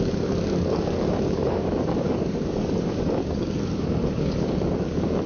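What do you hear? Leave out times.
Motorcycle engine running steadily under way, heard from the rider's own bike.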